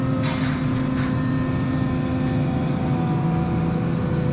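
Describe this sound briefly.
Volvo 235EL tracked excavator's diesel engine and hydraulics running steadily as the machine slews back and forth.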